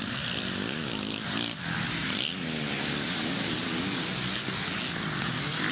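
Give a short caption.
Motocross bike engines revving up and down again and again as riders race around the dirt track, each rise and fall a gear change or throttle blip.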